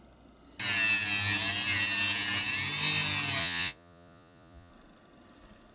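A high-speed rotary tool with a cutting disc runs for about three seconds. It starts and stops abruptly, and its whine wavers in pitch.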